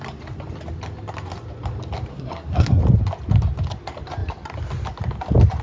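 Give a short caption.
Horses' hooves clip-clopping at a walk on a tarmac road as a team pulls a horse-drawn hearse, the steady clatter growing louder as the horses come near. A few dull low thumps stand out.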